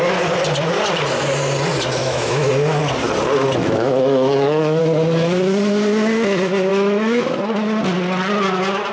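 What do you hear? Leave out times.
Hyundai i20 WRC rally car's turbocharged four-cylinder engine at full throttle, pulling away through the gears: the pitch climbs, drops briefly at each upshift, and climbs again.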